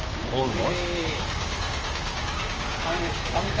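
Steady low rumble of street traffic, with a heavy vehicle's engine running close by, under short bits of men's voices.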